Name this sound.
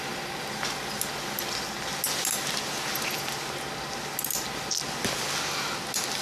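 surgical instruments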